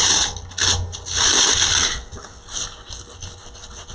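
Metallic foil transfer sheet crinkling and rubbing against the adhesive-coated purse as it is handled: several short rustling strokes, the longest a little over a second in, then fainter ones.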